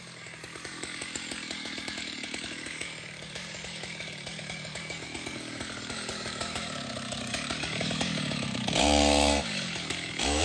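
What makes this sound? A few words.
chainsaw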